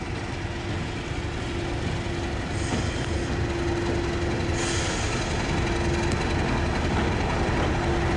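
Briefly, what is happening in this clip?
British Rail Class 31 diesel locomotive running in under power, its English Electric V12 diesel engine a steady drone that grows slowly louder as it approaches, with the wheels running over the rails.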